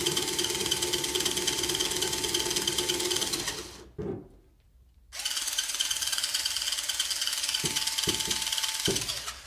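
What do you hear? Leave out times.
Cordless drill running at a steady speed with a banana spinning on its bit, in two long runs.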